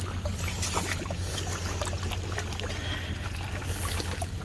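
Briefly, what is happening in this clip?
Shallow tide-pool water sloshing and trickling as someone wades through it.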